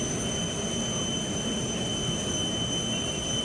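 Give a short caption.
Steady airfield machinery noise: a constant low drone with a high, unchanging whine on top.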